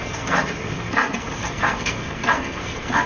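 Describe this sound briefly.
Ruston Hornsby stationary diesel engine running at a slow, even speed.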